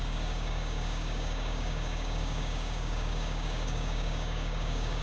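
Fire truck engine running steadily at idle, a constant low hum with no change in speed.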